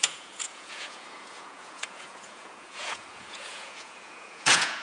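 Light clicks and a brief rustle of a gloved hand handling parts among the hoses of a car's engine bay, then one louder, sharp clatter about four and a half seconds in.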